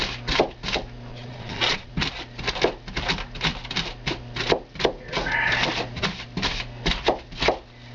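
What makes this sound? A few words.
foam carving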